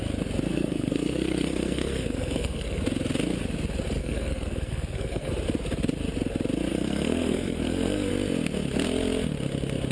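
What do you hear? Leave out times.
KTM 530 XC-W's single-cylinder four-stroke engine running under load on a dirt trail, its revs rising and falling as the throttle is worked.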